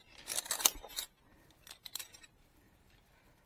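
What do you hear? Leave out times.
Metal clinks and jangles of via ferrata carabiners and climbing gear knocking against the steel safety cable.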